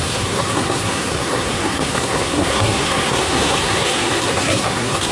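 Malunggay (moringa) leaf soup boiling in a metal pot: a steady bubbling, with a few faint clicks in the second half.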